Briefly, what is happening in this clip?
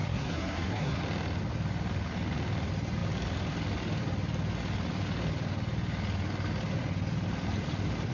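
Wooden boat's engine running steadily under way, a loud, even, low-pitched drone that does not change speed.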